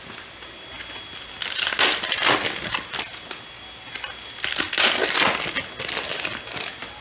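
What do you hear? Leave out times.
Packs of 2021 Panini Select baseball cards being torn open and handled.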